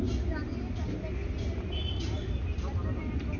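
Outdoor background: a steady low rumble with faint, indistinct voices and a few light knocks.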